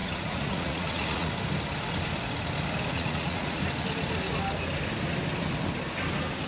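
Car engines idling and running steadily, with the most energy low down.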